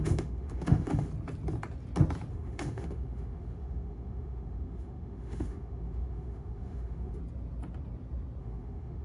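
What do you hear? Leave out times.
Siamese cat batting and scrabbling at a felt wand toy on a corrugated cardboard scratcher ramp.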